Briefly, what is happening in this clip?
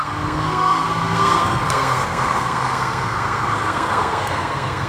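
Police car siren wailing in two slow rising-and-falling sweeps, broken by short choppy tones.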